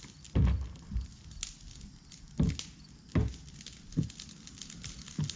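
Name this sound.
fire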